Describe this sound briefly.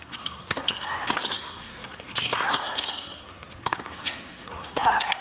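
Tennis rally on a hard court.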